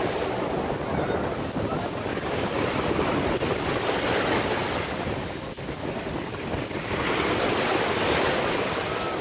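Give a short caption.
Formation of six jet aircraft flying over.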